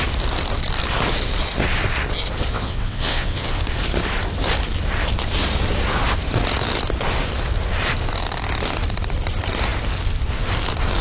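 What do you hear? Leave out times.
Close rustling and crackling of leaves and plant stems, with many small irregular snaps and tearing sounds.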